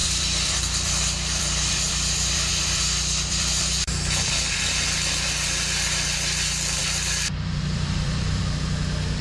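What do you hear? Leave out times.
A power tool cutting aluminium plate: a loud, steady, high-pitched noise that starts abruptly.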